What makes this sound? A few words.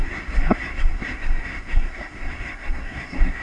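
footsteps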